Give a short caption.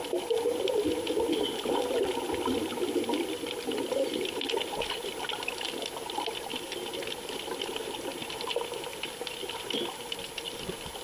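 Underwater sound picked up through a camera's waterproof housing: a steady crackle of small clicks over faint water noise.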